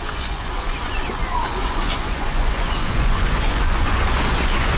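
Insects chirring steadily in grass, a fine rapid trilling that grows slowly louder, over a low steady rumble.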